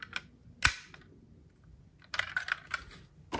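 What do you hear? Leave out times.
Small clicks and rattles of diecast metal model cars being handled, coming in irregular clusters.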